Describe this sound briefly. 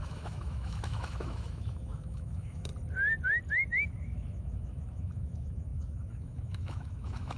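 A husky wading and pawing through shallow floodwater, splashing on and off, over a low steady rumble.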